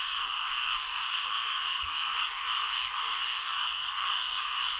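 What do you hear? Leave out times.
Recorded Florida swamp ambience: a dense, steady chorus of frogs, with a faint low call repeating at an even pace beneath it.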